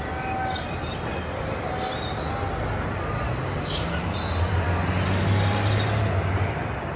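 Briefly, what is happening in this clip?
Outdoor ambience.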